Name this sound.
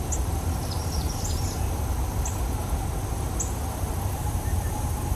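insects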